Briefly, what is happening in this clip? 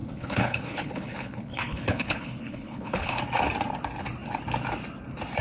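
Clear plastic case and cardboard box being handled while an M.2 SSD is packed away: irregular clicks and taps with short bursts of plastic crinkling.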